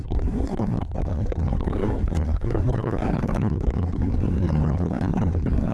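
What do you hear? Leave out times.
Heavy wind buffeting on the microphone of a camera on a moving motorcycle, a loud, steady low rumble, with the engine and road noise of the ride underneath.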